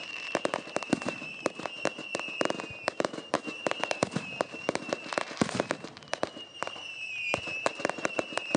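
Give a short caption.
Fireworks display: a dense, continuous run of bangs and crackles.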